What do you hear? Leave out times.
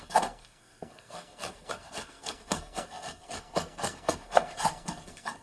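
Hand carving of a wooden boat hull.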